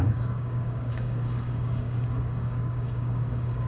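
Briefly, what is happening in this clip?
A steady low machine hum runs throughout.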